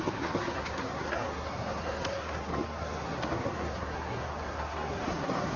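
Chevy 4x4 pickup driving slowly on a wet dirt trail: a low steady engine hum under a steady hiss, with scattered crackles from the tyres rolling over mud and leaves.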